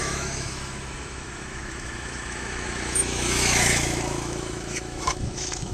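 A motorcycle passing on the road, swelling and fading about four seconds in. A few light metallic clicks near the end as an Allen key works the cut-muffler insert out of a motorcycle silencer.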